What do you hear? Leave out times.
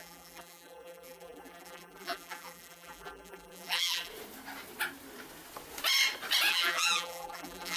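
A flock of black-headed gulls calling around the camera.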